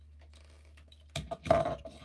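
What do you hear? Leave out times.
A die-cast toy taxi set down and pushed along a hard table into a row of toy cars.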